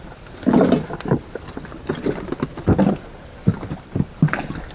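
A few irregular knocks and bumps on a small wooden boat, the loudest just under a second in.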